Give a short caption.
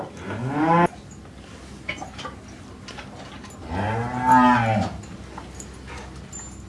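Cows mooing.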